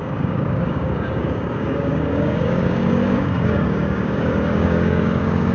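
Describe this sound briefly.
KTM Duke 125's single-cylinder engine running in city traffic, its pitch rising steadily as the bike accelerates.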